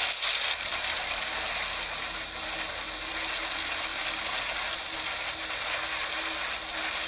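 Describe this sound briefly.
Cabin noise of an SUV driving slowly over a wet, muddy off-road track in the rain, picked up by a dashcam: a steady hiss of rain and tyres with rattling from the car.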